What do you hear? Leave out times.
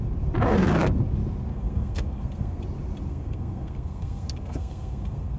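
Car driving on a wet road, heard from inside the cabin: a steady engine and tyre rumble with scattered faint ticks.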